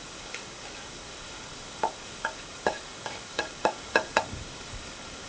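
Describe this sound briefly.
A spatula clicking and scraping against a frying pan as stir-fried noodles are served out: a few faint taps.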